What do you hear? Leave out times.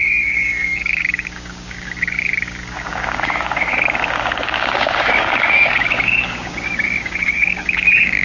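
Western grebes calling.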